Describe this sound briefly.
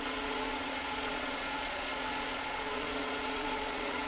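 Fuel truck's engine and fuel pump running steadily during aircraft refuelling: an even mechanical hum with a few held tones.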